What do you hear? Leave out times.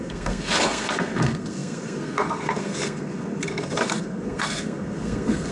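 Hot chocolate being stirred in a stainless steel insulated tumbler: a spoon scraping around inside the metal cup, with several sharp clinks against its wall.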